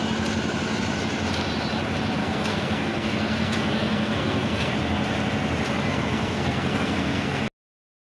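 Steady machine hum and rumble with a dense wash of background noise. It cuts off abruptly near the end.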